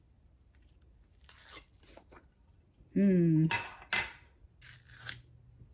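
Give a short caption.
Key-opened metal meat tin.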